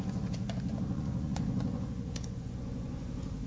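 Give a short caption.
A few faint computer keyboard key clicks over a steady low hum.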